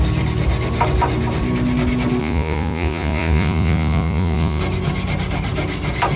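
Wooden-handled wire brush scrubbing a foam-covered painted metal bench frame in quick repeated back-and-forth strokes, scraping off rust and flaking paint.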